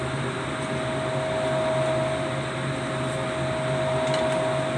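A motor-driven fan running steadily, a whirring rush with a constant hum and a steady whine. Near the end come a couple of faint clinks as the wire grill basket over the charcoal is turned.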